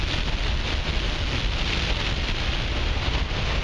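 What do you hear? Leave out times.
Wind rushing over a glider-mounted camera's microphone in hang-glider flight: a loud, steady rush.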